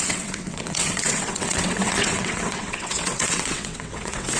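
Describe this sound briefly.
Clear plastic packaging crinkling and rustling as it is handled and opened, with irregular sharp crackles.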